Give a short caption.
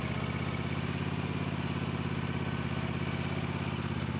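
ATV engine running as the quad pulls out.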